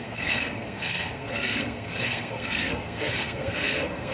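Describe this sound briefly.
Rope running back and forth over an overhead exercise pulley as its two handles are pulled alternately up and down.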